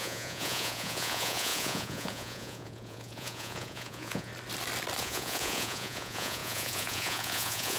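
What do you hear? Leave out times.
Clear plastic packaging crinkling and rustling as it is handled, louder and softer by turns.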